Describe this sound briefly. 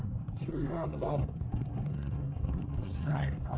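A small boat's motor running steadily with the boat underway.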